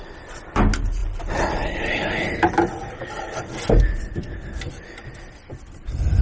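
Handling noise of a spirit level being set against a wooden cabinet opening: scattered knocks and rubbing. One sharp knock about four seconds in is the loudest.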